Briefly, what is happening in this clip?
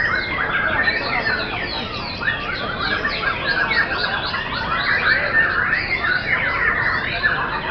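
Many white-rumped shamas singing at once: a dense, unbroken chorus of quick chirps and whistled phrases overlapping one another.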